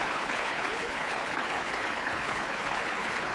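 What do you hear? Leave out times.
A large concert-hall audience applauding steadily: a dense, even wash of clapping that neither swells nor dies away.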